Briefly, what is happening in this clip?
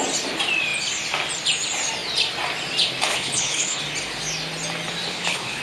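A flock of common starlings chattering without a break: a dense mix of whistles, squeaks and clicks, with louder bursts of calls now and then.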